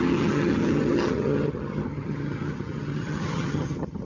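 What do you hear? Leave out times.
Intercity coach's diesel engine running as the bus approaches and passes close by amid road traffic.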